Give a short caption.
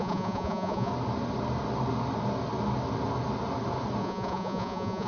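Steady rushing noise of a lit Bunsen burner flame heating a test tube, with the fume hood's ventilation running under it; a couple of faint clicks.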